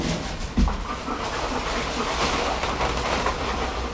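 German Shepherd dog panting steadily, with a single dull thump a little under a second in.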